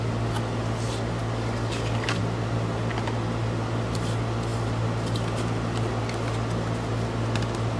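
A steady low background hum, with a few faint light clicks and rustles as foil hockey card packs are handled.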